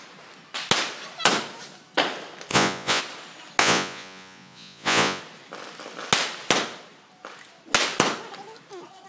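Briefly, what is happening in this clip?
Diwali firecrackers going off one after another: more than a dozen sharp bangs at irregular spacing, each dying away quickly.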